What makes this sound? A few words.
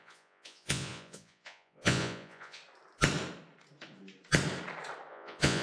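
rifle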